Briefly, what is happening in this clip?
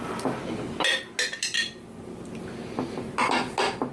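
Metal spoon clinking and scraping against a glass baking dish while spreading tomato sauce, in irregular clusters of short knocks and scrapes.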